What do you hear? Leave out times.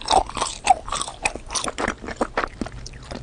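Close chewing of sugar-coated gummy candy: irregular wet, sticky mouth clicks and smacks.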